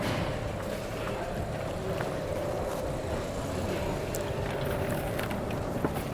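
A steady mechanical hum with a constant noise bed, over which the plastic seat-pour bag full of resin-coated foam beads gives a few faint crinkles as it is lifted and carried.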